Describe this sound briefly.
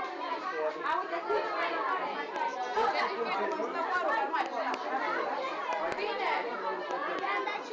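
Many children's voices chattering at once, talking over one another.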